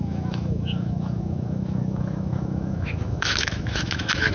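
Footsteps crunching on a dirt and gravel path, starting about three and a half seconds in, over a low steady rumble.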